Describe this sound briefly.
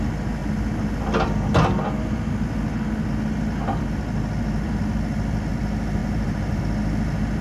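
Case 580 Super N backhoe's turbo diesel engine running steadily while the backhoe boom is worked on hydraulics.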